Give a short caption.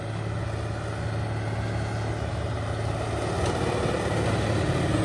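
Peterson 7710B horizontal grinder running under load as it grinds brush into mulch: a steady diesel engine drone that swells and dips as material feeds in.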